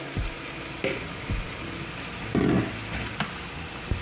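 Vegetables and broth sizzling in a pan while rice noodles are stirred in with a wooden spatula, giving a few light knocks and one louder scrape about two and a half seconds in.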